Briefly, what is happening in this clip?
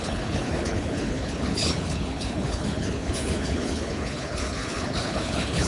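Freight train cars rolling past close by: a steady rumble of steel wheels on rail, with repeated clicks as the wheels pass over rail joints.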